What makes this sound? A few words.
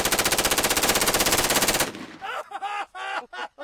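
rifle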